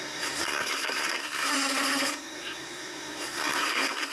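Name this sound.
wood lathe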